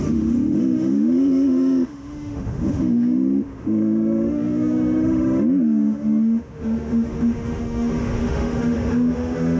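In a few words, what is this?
motorcycle engine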